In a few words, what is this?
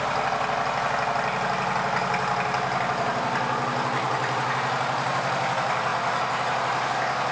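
motorcycle engine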